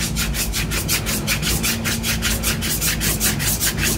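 Watercolour pencil scribbling on paper: faint, quick, even back-and-forth shading strokes.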